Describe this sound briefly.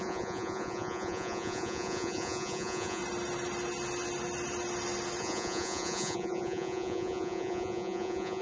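Bandsaw running and cutting through a walnut board: a steady machine drone with a strong hum under a broad hiss.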